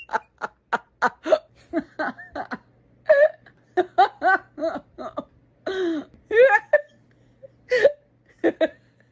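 A woman laughing hard in quick repeated bursts, a long cackle whose pitch swoops up and down, with a faint steady hum behind it from about one and a half seconds in.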